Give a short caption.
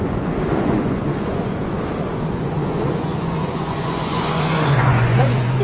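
Road traffic on a busy city street.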